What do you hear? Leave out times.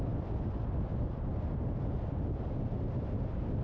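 Steady road noise of a car driving: a low tyre-and-engine rumble mixed with wind noise on the microphone, even throughout with no distinct events.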